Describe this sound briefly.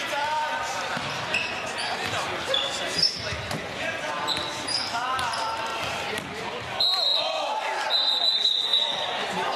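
Players calling and shouting to each other across an echoing gymnasium during a handball game, with a ball bouncing and thudding on the hardwood floor and short high sneaker squeaks.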